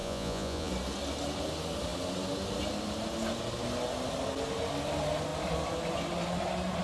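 Merseyrail electric multiple unit pulling away from the platform, its traction motors giving a whine of several tones that shift in pitch as it gathers speed, over a steady wheel-on-rail rumble.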